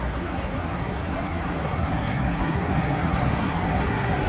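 Diesel engines of a Case IH Quadtrac tracked tractor and the tractor coupled behind it running steadily, the rumble slowly growing louder.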